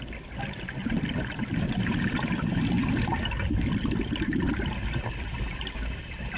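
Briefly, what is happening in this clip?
A scuba diver breathing through a regulator underwater.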